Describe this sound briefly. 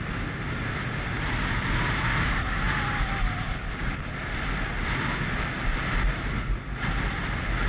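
Continuous hiss and scrape of a board or skis sliding fast over groomed piste snow, mixed with wind buffeting the helmet or chest camera's microphone.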